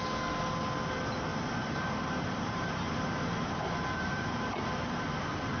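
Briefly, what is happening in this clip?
Sanyo Electric Railway 3000 series electric train pulling away from the platform, its running noise steady.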